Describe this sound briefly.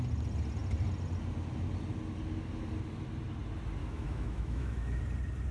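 Classic Mopar V8 muscle cars rumbling as they drive slowly past, with deep exhaust burble and some revving. The sound changes abruptly a few times as it jumps between cars.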